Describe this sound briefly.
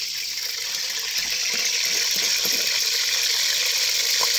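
About ten sharp knocks of a wooden pestle pounding in a stone mortar.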